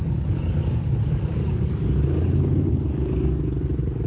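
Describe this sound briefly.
Several ATV and side-by-side engines running at low speed through mud, their pitch rising and falling as the throttles are worked. There are stronger revs a few times.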